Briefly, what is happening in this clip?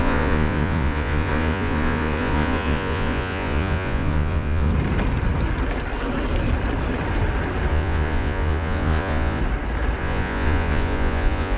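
Wind noise on the camera microphone and mountain-bike tyres rolling over a dirt fire road, with a steady hum from the Giant Reign E+ electric mountain bike's mid-drive motor.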